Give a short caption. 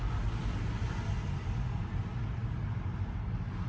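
Car driving along, heard from inside the cabin: a steady low engine and road rumble.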